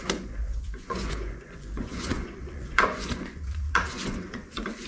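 A tap held in a drill press chuck is turned by hand into a metal part, with the spindle off. Light clicks and knocks come about once a second as the chuck and tap are worked.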